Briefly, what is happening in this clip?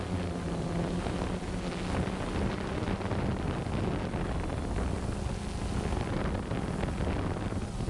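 Multirotor drone's motors and propellers humming steadily, with wind rushing over the microphone.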